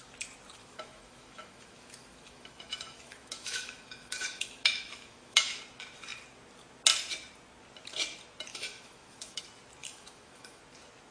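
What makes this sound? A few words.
cutlery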